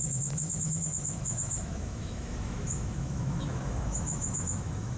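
Insect chirping in high-pitched trills of rapid pulses that come in bursts: a long trill at the start, then short ones, with a steady low background rumble.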